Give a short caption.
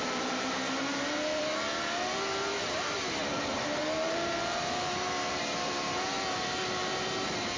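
Suzuki GSX-R inline-four motorcycle engine heard onboard at speed, its pitch rising and falling continuously with the throttle through the bends.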